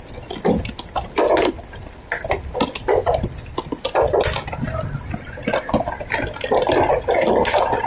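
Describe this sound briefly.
Rainwater dripping: irregular drops landing close by, one at a time and now and then in quick clusters.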